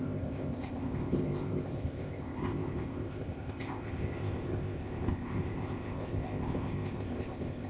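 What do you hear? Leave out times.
Level crossing bells ringing as a freight train hauled by two GE DX-class diesel-electric locomotives approaches.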